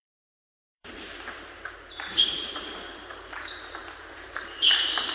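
Table tennis ball clicking off the paddles and bouncing on the table, a string of sharp light knocks, some with a short ringing ping, over a faint steady hall hum. The sound starts about a second in.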